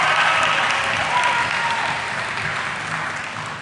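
Audience applause dying away gradually.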